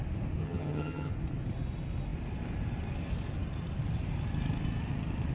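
Steady street traffic noise of a busy road, with a short vehicle horn toot about a second in.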